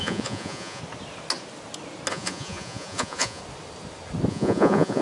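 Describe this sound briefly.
Plastic push-pin trim clips being worked out of the air-intake duct with pliers.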